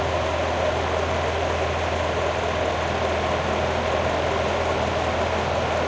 Fan heater 01
A fan heater in a bedroom.